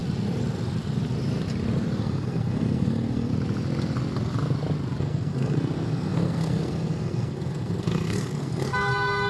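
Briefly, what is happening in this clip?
A group of scooters and small motorcycles riding past at low speed, engines running steadily.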